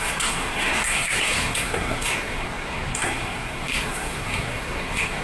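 A person eating with bare hands, close to the microphone: wet chewing and smacking with irregular sharp clicks, and fingers squishing through saucy chicken liver adobo.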